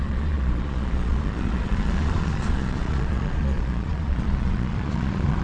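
Street traffic: vehicle engines running, a steady low hum under general road noise.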